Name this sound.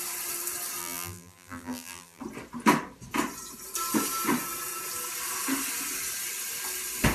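sink tap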